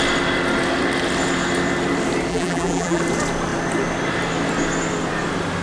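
An engine running steadily, a constant low hum.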